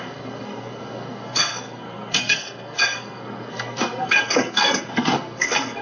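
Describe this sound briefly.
Metal utensils clinking and scraping against dishes and bowls during cooking.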